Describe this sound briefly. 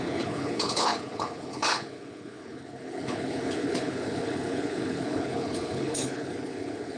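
Steady rushing noise from a gas stove heating a wok, broken by a few sharp metal clicks and clinks.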